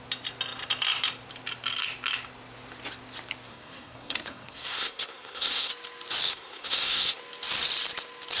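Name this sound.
cordless drill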